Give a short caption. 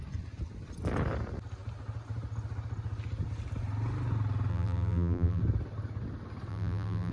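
Motorcycle engine running at a steady low hum while riding along a dirt track, heard from the pillion seat.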